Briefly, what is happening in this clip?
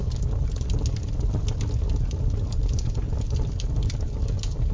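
Continuous low rumbling noise with many faint, irregular crackles and ticks scattered through it, holding steady throughout. This is the kind of ambient masking track that subliminal recordings run over their hidden affirmations.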